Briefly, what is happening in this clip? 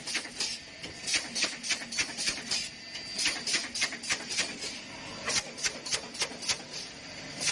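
ZH-CGJ wine box partition assembler running.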